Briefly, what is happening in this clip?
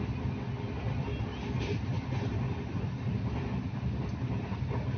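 Steady rumble of a moving train, heard from inside the carriage at the window.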